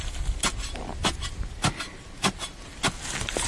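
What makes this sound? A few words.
tamping stick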